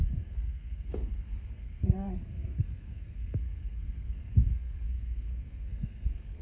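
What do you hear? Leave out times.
Low rumble of wind on the microphone, with scattered knocks and water sounds from a kayak and paddle.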